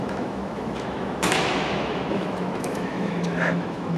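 A single sharp crack about one and a half seconds in, with a long echo dying away around the large hall of an ice arena.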